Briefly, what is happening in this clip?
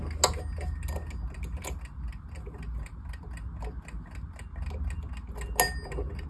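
Antique Waterbury single-bell alarm clock being handled and fiddled with.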